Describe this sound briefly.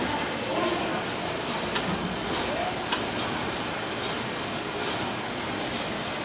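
Automatic wire cutting and crimping machine running.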